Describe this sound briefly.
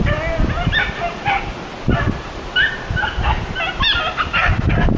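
Beagles baying in short, repeated yelps, several voices overlapping, as they run a rabbit's track. Low rumbles of wind buffet the microphone.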